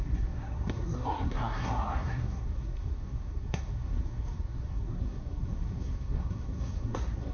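Shouting voices of players and spectators carrying across a baseball field, loudest about one and a half seconds in, over a steady low rumble. A single sharp knock sounds about halfway through.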